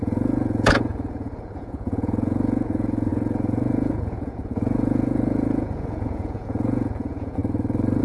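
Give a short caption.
Yamaha TT-R230 dirt bike's single-cylinder four-stroke engine running as it is ridden, revving up and down with the throttle.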